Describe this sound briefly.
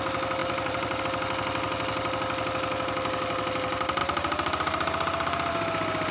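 VST Shakti 130DI power tiller's single-cylinder diesel engine running steadily.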